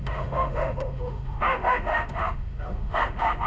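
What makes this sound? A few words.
dog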